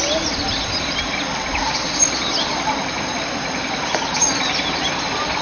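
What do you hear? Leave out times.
Tropical forest ambience: a steady high insect drone with scattered bird chirps and a few faint clicks.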